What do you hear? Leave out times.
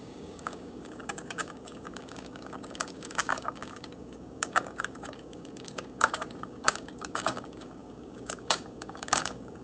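Model train locomotive running.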